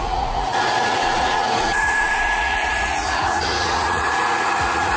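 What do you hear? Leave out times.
Handheld hair dryer blowing on wet hair.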